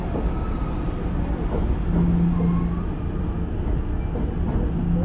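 Hankyu 9000 series train standing still with its air conditioning on: a steady low rumble from the cooling and on-board equipment, with a deeper hum that swells twice for about a second. Faint voices of people can be heard in the background.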